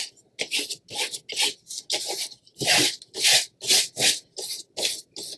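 Large paintbrush loaded with acrylic paint scrubbed back and forth across paper in a quick series of scratchy strokes, about two or three a second.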